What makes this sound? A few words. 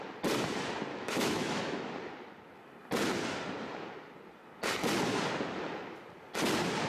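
fireworks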